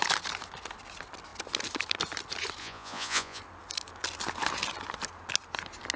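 Plastic and foil ration-pack packaging rustling and crinkling as the items are handled, with irregular sharp crackles.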